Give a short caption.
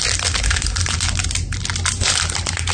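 Foil trading-card pack being pulled from its box and torn open.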